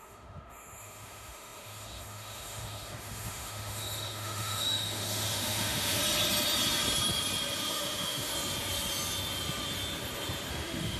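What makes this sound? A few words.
freight train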